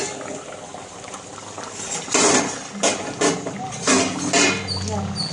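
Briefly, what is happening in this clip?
A steel lid and a metal ladle clank against an aluminium cooking pot.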